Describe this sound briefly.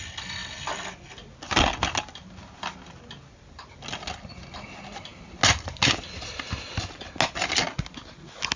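A plastic DVD case being handled and turned over: a string of sharp clicks and knocks, about six in all, with faint rustling between them.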